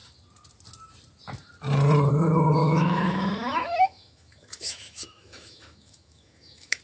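A pet's low growl lasting about two seconds, rising sharply in pitch at its end, with a few light clicks afterwards.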